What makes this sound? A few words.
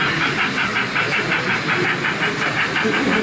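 model locomotive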